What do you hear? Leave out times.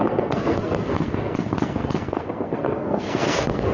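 Riakeo Peking Opera 1, a 51-shot 30 mm compound firework cake, firing a continuous rapid barrage of shots and aerial bursts.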